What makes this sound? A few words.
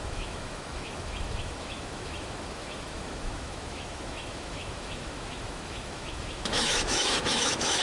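frame saw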